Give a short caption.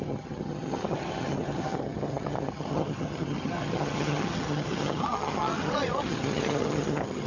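Wind buffeting the microphone over the steady running of a motorcycle at road speed, heard from the rider's seat.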